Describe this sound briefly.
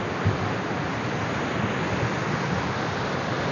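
Rushing floodwater of a muddy, swollen river in spate, a steady noise without let-up.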